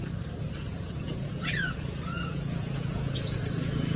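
A few short high-pitched squeaks and chirps from animals, the sharpest ones late on, over a steady low hum.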